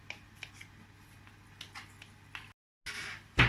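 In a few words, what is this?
spoon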